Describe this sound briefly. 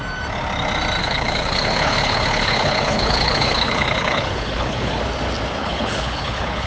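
1992 Ford LTL9000 tri-axle dump truck's diesel engine idling steadily, with a high whine that comes and goes several times.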